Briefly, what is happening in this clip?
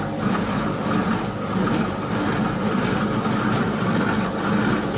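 Twin-tub washing machine with a melted plastic casing, running: a steady motor hum with an uneven churning noise over it.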